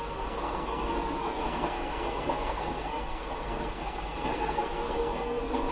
Tambon Thong Chai, Amphoe Bang Saphan, Chang Wat Prachuap Khiri Khan, Thailand - Toilette im Zug nach Surathani
Rattling and resonances of the toilette pipe in the train from Bangkok to Surathani, with a few occasional horn blowings.